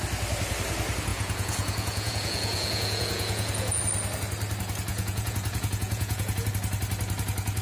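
Yamaha Vixion's single-cylinder fuel-injected engine idling cold with an even, rapid exhaust beat, at about 1250 rpm, which is too low for a cold engine.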